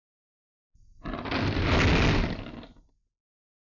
Sound effects > Natural elements and explosions
rock impact shake texture sound 01032026
sound recording of reese's pieces explosive texture sounds.
avatar, rock